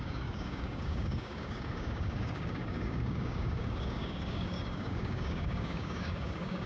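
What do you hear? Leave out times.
Outdoor ambience: a steady low rumble of wind on the phone's microphone mixed with distant city traffic.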